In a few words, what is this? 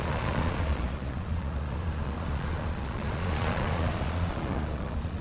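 ocean waves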